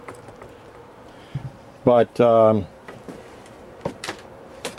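A man's short wordless vocal sounds about two seconds in, a few light clicks, and a faint steady buzz underneath.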